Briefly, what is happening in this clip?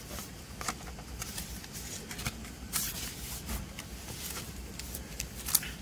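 CD packaging being handled: paper booklet, cardboard insert and discs in plastic sleeves giving scattered rustles, slides and light taps.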